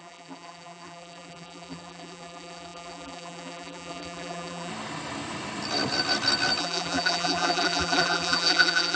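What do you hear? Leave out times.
A rotating cutter driven by a lathe cuts gear teeth into a metal blank, giving a steady metal-cutting squeal over a rapid rhythmic chatter.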